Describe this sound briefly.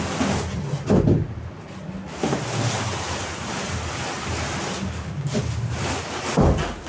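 Large cardboard refrigerator box being handled and pulled at: cardboard rustling and scraping, with a few knocks.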